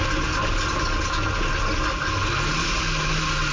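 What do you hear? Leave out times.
Renault race car's engine heard from inside the cabin, running at low, steady revs.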